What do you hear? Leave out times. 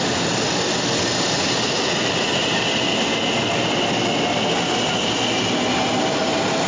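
JR Central 313 series electric multiple unit pulling out of the platform and gathering speed.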